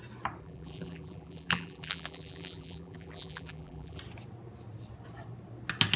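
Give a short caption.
Knocks and clicks of a plastic glue bottle and a craft paper punch being set down in a small plastic tray on a wooden table.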